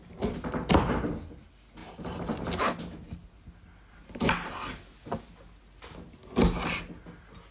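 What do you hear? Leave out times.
Kitchen knife cutting a lime on a wooden cutting board: several slicing strokes, each ending in a sharp knock of the blade on the wood.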